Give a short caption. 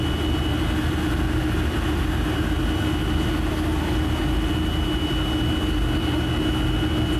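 Jet airliner cabin noise in cruise: a steady rumble of engines and airflow, with a low hum and a thin high whine.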